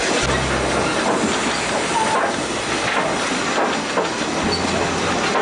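Narrow-gauge steam train running, heard from an open carriage: a loud, steady rush of wheels on the rails and hissing steam from a 1947 Perry Engineering steam locomotive. Low rumbles come and go every second or two.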